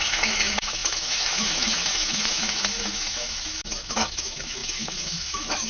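Chopped garlic and whole green chillies sizzling in hot oil in a steel kadai, stirred with a metal spatula. A steady hiss, with a few sharp clicks from the spatula on the pan and the chillies spitting.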